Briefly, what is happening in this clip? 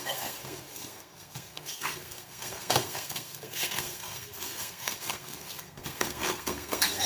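Plastic parcel wrapping rustling and crinkling as it is handled and cut open with scissors.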